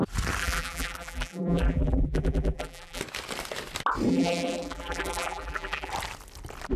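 A red onion being cut and diced: a string of crunchy cracks and knocks from a knife, with a quick run of rapid chops a little before the middle and another just before the end.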